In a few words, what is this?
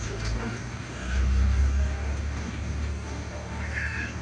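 pickup truck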